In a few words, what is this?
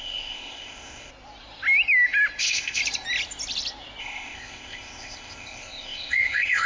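songbird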